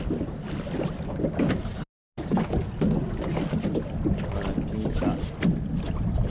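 Choppy water slapping against the hull of a small fishing boat, with wind buffeting the microphone and irregular sharp slaps, the loudest about five and a half seconds in. The sound drops out completely for a moment a little before two and a half seconds in.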